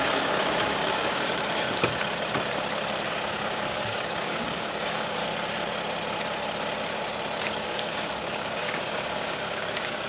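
Mercedes Sprinter 4x4 camper van's engine running steadily as the van rolls slowly to a stop and idles, with a few faint clicks.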